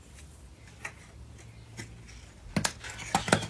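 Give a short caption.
Thin walnut kumiko pieces clicking and scraping as they are pressed by hand into a wooden lattice panel: scattered light taps.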